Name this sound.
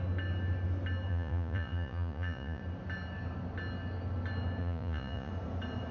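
train bell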